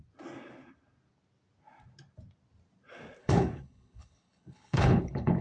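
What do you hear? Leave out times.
Wooden wardrobe doors being handled and swung.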